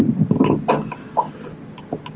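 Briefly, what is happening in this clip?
Light clicks and clinks of a plastic demonstrator fountain pen being handled against a glass ink bottle while it is readied for vacuum filling. There are about ten short, irregular taps.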